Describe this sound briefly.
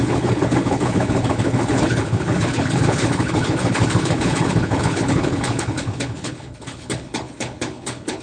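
Front-loading washing machine on a spin cycle with a heavy, unbalanced load, the drum banging rapidly and the cabinet rattling over the hum of the motor.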